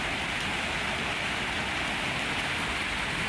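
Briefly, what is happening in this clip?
Steady rushing and splashing of a stone fountain, water spilling over the rim of its basin into the pool below.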